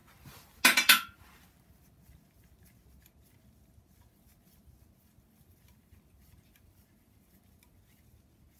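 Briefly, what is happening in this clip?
Metal hand tools and a socket wrench clinking against a cast engine block while bolts are being undone.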